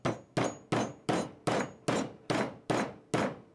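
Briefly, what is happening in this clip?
A mallet tapping a grease seal into a 1985 Chevy K10 front wheel hub.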